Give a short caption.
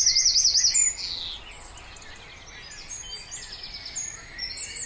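Several songbirds singing together, a busy mix of fast high trills and chirps overlapping throughout.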